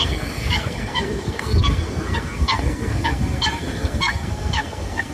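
Geese honking over and over, short calls coming about two a second.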